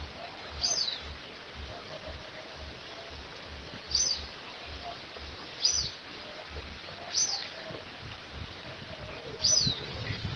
Captação Realizada Fazenda experimental de agroecologia da UFRB, momento pandêmico da COVID-19 sem atividades presenciais.
30 October, 11:11